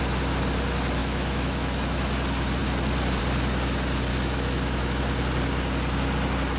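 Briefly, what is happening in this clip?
Ship's engines running steadily under way, a deep even hum, with the rush of the churning wake at the stern.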